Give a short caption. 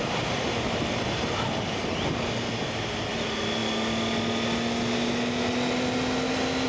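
Motorcycle engine running at road speed under heavy wind rush on the helmet camera microphone.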